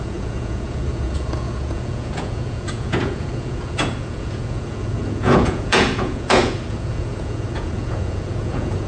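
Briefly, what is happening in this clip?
Handle set and multi-point lock on a hinged patio door being worked by hand.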